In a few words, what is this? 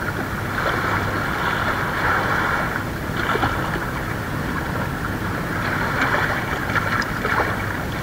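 waves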